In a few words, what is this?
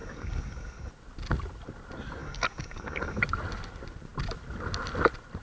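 paddle strokes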